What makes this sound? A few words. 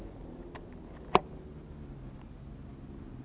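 street traffic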